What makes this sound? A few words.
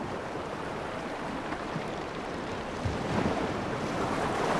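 sea waves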